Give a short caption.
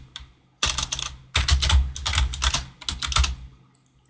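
Typing on a computer keyboard.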